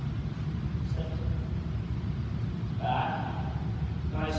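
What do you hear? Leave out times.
Short bursts of speech, a few words at a time, over a steady low rumble of a large hall.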